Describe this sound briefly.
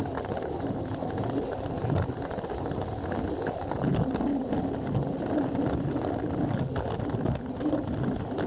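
Plarail toy train's small battery motor whirring steadily, with its plastic wheels clicking irregularly over the track joints, heard from a camera riding on the train.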